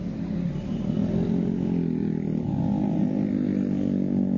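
A motorcycle engine running close by, loud and steady, its pitch rising a little about a second in.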